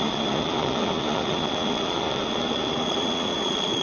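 Electric mini food chopper running at full speed with a loud, steady high-pitched motor whine, its blades chopping onions in the glass bowl.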